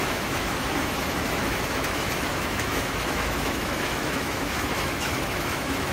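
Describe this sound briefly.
Heavy rain falling steadily: an even, continuous hiss of downpour.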